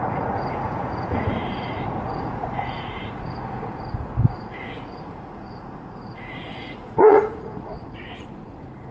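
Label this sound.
squirrel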